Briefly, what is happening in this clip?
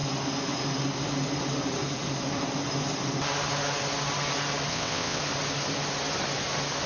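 Aircraft engines running on a carrier flight deck, among them an E-2 Hawkeye's turboprops: a steady high turbine whine over a low propeller hum. The sound changes abruptly a few times, at cuts between shots.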